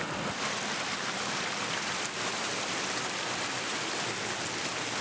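Creek water rushing over a small rock ledge in a steady wash, with boots sloshing through ankle-deep water.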